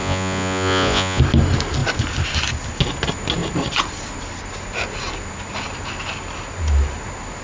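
Hands handling pieces of card on a craft table: soft rustling of card with a few sharp knocks on the tabletop, the loudest about one and a half seconds in, as the glue bottle and card are set down and picked up. A soft low thud comes near the end.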